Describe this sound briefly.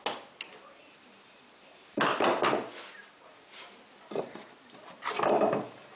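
Hammer knocking on a wooden block held against a snowmobile's plastic fan housing to knock the housing loose: several runs of quick blows with pauses between.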